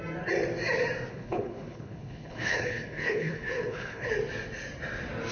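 A man laughing without words in short, breathy bursts, with a longer run of them in the middle.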